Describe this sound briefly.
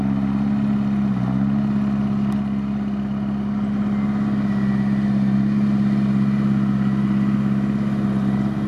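Tractor diesel engine running steadily under load, pulling a McHale F5500 round baler that is picking up rows of cut grass.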